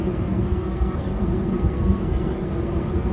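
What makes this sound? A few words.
machine hum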